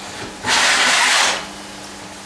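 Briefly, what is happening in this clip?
Stanley No. 50 combination plane cutting a bead along the edge of a board.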